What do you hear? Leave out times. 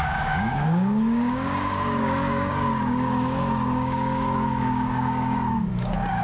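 Nissan 350Z's V6 engine revving up and falling back over and over while drifting, with tyres squealing through the slides, heard from inside the cabin.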